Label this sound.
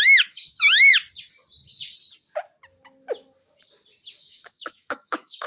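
parakeet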